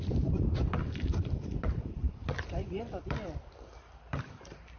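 Basketball being dribbled on an outdoor hard court: five sharp bounces, slow and unevenly spaced, about one a second.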